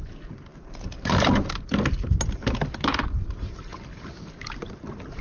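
Handling noise on a fishing kayak: a scatter of small clicks and rattles with a few short, rushing bursts of noise, the loudest about a second in.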